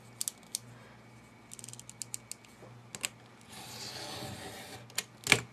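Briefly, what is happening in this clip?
Yellow snap-off craft knife: a quick run of clicks as the blade is pushed out.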